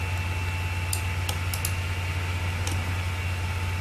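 A few scattered computer mouse clicks, sharp and light, over a steady low hum.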